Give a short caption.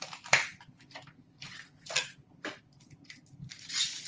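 Hands opening a pack of trading cards: a plastic wrapper crinkling and tearing, with scattered light clicks as the cards are handled. The sounds are faint and come in short bursts.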